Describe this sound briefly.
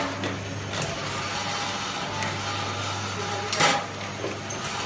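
Fully mechanical two-head linear cup fill-seal machine running: a steady motor hum under a few sharp mechanical clanks at uneven intervals.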